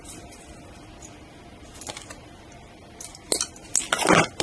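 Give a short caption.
Hands handling insulated wires and small pieces of heat-shrink tubing, giving scattered small clicks and rustles.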